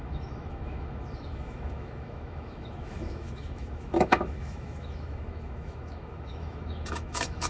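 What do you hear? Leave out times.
Old upholstery fabric and stuffing being pulled and torn off an antique wooden chair frame by hand.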